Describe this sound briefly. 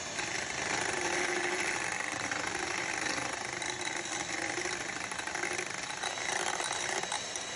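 Electric hand mixer running, its twin beaters whipping a cocoa and sugar mixture in a ceramic bowl.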